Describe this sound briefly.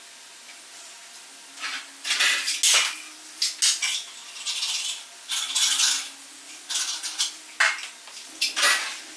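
Thin 3D-printed plastic wing sections handled and pressed together during wing assembly, giving irregular light clicks, crackles and taps against each other and the tabletop.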